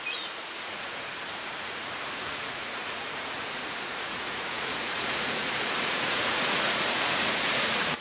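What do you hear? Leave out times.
Ocean surf.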